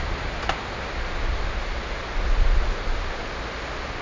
Upcoming thunderstorm, Zoom H4n+ Soundman OKM II +Rode NT4, Binaural recordings
Taipei City, Taiwan